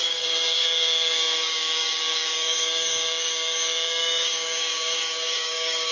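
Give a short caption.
Electric angle grinder with a cut-off disc spinning up and cutting through a steel bracket on the mower lift's frame: a steady high motor whine under a loud grinding hiss.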